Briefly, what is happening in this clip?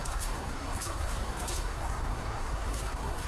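Common grackles pecking and cracking seed at a metal-capped tube bird feeder: sharp ticks and clicks in irregular clusters, over a steady low background rumble.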